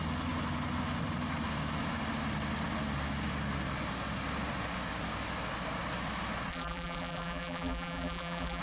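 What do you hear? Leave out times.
Scania tractor unit's diesel engine working slowly under a heavy lowbed load, growing louder as the truck draws near.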